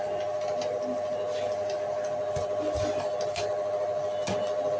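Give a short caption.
Light clicks and taps of a circuit board being handled and seated in its plastic PLC housing.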